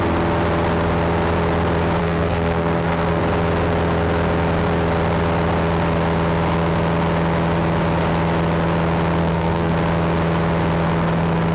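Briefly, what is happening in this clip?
Cessna single-engine piston airplane's engine and propeller running steadily in cruise, heard inside the cockpit: a constant drone at one unchanging pitch over a rush of air noise.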